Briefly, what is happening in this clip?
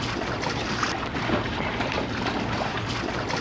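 Dogue de Bordeaux puppy wading and pawing in a plastic kiddie pool, water sloshing with small irregular splashes.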